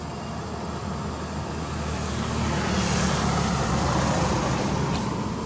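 A motor vehicle going past: a steady low engine hum with road noise that swells about halfway through and eases off near the end.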